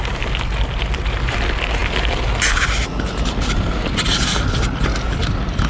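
Riding noise from a bike: a steady low wind rumble on the microphone with many small clicks and rattles, and two short bursts of hiss about two and a half and four seconds in.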